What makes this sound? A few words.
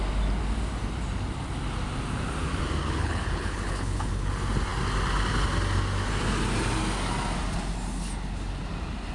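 truck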